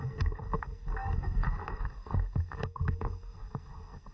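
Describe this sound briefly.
Handling noise from fingers rubbing, tapping and knocking on the action camera and its mount: irregular thumps and scrapes, with a steady hum underneath.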